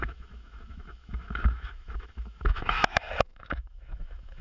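Water splashing and sloshing at a small boat's stern over a steady low rumble, with a quick run of sharp clicks or knocks about three seconds in.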